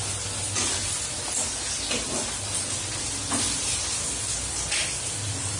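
Sliced onions sizzling as they brown in hot oil in a pan, stirred with a metal spatula, with a few short scrapes of the spatula against the pan over a steady low hum.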